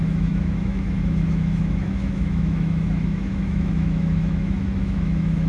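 Steady low drone of a Boeing 737-800's CFM56-7B engines and air system heard inside the passenger cabin, running evenly at low power on the ground before the takeoff roll.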